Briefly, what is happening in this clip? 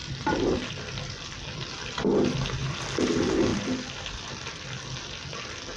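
Fish pieces sizzling in hot oil in a kadhai, with a steady hiss. The metal ladle scrapes and knocks against the pan a few times as the pieces are turned and lifted out, fried through.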